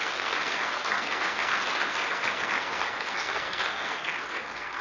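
Audience applauding, a dense steady patter of many hands clapping that eases off slightly near the end.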